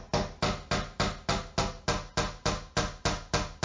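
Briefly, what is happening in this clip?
Hammer tapping a nail into a wooden craft letter to make a guide hole for a cup hook. A few light taps come first.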